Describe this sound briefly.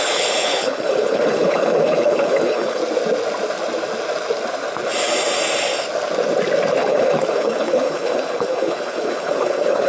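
Scuba diver breathing through a regulator, heard underwater.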